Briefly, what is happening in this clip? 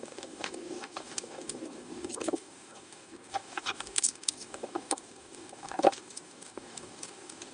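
A dollar bill crinkling and rustling faintly as fingers fold and crease it, with scattered sharp crackles.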